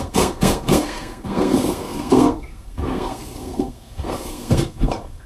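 Hairbrush strokes through long, thick hair: a quick run of short rasping strokes, about four a second, then slower, fainter strokes with one louder one about two and a half seconds in.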